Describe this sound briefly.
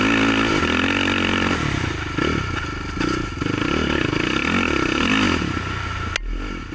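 Honda TRX450R quad's single-cylinder four-stroke engine under way on a dirt trail, the revs climbing and dropping off again and again as it is ridden.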